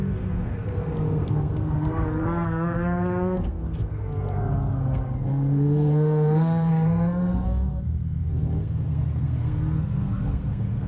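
Rallycross car's engine under hard driving, its revs climbing and dropping several times as it shifts. A hiss of tyre or gravel noise swells a little past halfway, then the engine settles into a lower, steadier note about eight seconds in.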